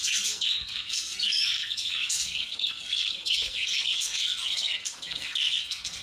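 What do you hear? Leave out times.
A flock of budgerigars chattering at once: a dense, unbroken stream of short high chirps and warbles from many birds.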